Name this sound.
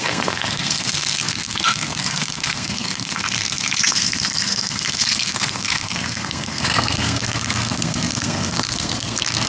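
frying food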